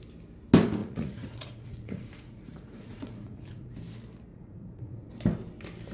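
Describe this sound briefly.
Hands kneading soft roti dough in a plastic bowl, with water added a little at a time: squishing handling noise and a few sharp knocks of the bowl.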